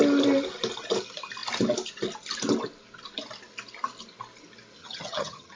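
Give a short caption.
Tap water running into a sink of soapy water while hands squeeze and slosh a soaked plush toy in it, with irregular splashes.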